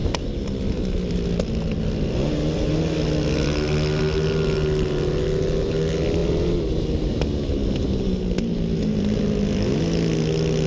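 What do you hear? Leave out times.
Onboard sound of a CG 300-class race motorcycle's engine running hard at high revs, its pitch falling and climbing again several times through the lap, with wind rushing past the camera.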